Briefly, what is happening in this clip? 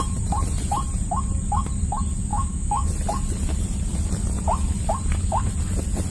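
White-breasted waterhen (ruak-ruak) calls, the lure call used for trapping.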